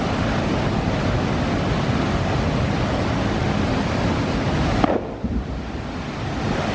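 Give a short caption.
Waterfall rushing steadily as it plunges into a pool.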